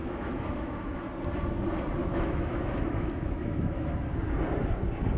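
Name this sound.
jet airliner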